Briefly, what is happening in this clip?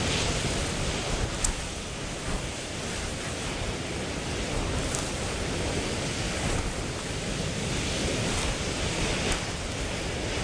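Storm wind buffeting the microphone, over the rush of a rough, breaking sea.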